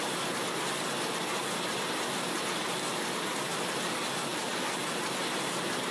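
Steady whirring machine noise from a powered-up Heidelberg Quickmaster DI printing press, even and unchanging with no distinct knocks or rhythm.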